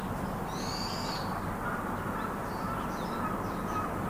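Birds calling over a steady low background rumble: a short arched high call about a second in, then a long, faint, even whistle through the second half.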